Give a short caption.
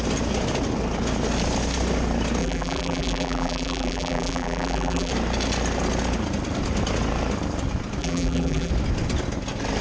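Yerf-Dog 3203 go-kart's small single-cylinder engine running hard as the kart is driven off-road, its governor spring zip-tied so the governor won't engage.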